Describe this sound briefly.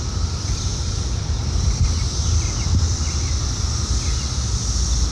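Chorus of Brood X periodical cicadas.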